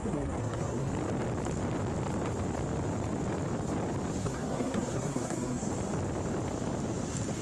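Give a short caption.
Wind rushing over the microphone while riding along a road, a loud, steady rush with no breaks.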